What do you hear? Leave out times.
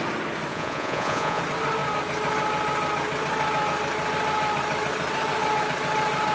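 Tractor engine running steadily, heard from the driver's seat.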